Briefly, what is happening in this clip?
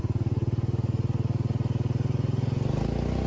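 The 440cc engine of a home-built side-by-side buggy running steadily under load while driving along a dirt track, heard from the driver's seat.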